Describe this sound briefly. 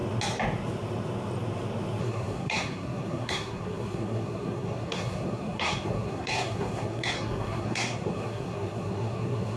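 Metal wire potato masher clinking against a non-stick pot while mashing cooked rice: about eleven sharp, irregularly spaced clinks over a steady low hum.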